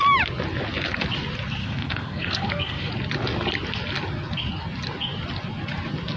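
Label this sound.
monkey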